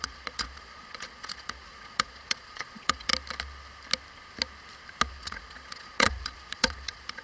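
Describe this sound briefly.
Raindrops striking the plastic waterproof housing of an action camera.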